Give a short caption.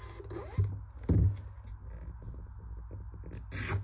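Polono PM220S thermal label printer whirring briefly as it feeds out a printed sticker label, its motor pitch rising.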